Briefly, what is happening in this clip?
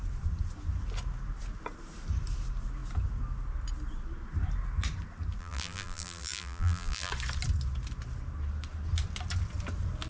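Potting soil crumbling and fine roots snapping as an azalea root ball is teased apart by hand and with a small tool, giving irregular sharp crackles and clicks over a low rumble.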